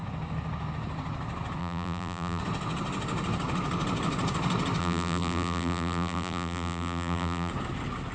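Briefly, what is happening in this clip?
A steam engine passing.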